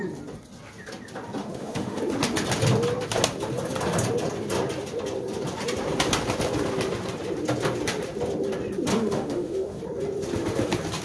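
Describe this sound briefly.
A flock of domestic pigeons cooing, many overlapping low, wavering calls, with scattered short taps and clicks throughout.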